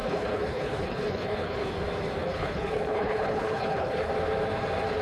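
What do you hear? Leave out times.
R class Hudson steam locomotive's whistle held in one long continuous blast, several notes sounding together and sagging slightly in pitch, over the low rumble of the double-headed train crossing the viaduct.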